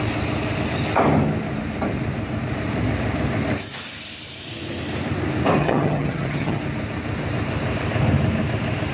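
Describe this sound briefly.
Heavy diesel truck engine idling steadily.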